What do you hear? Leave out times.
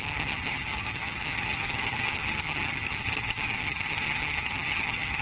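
Motorcycle riding at highway speed, heard from a bike-mounted camera: a steady engine drone under road and wind noise.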